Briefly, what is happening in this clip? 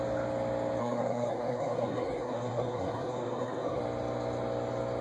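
Aquarium pump running: a steady, even hum of several tones over a soft watery haze.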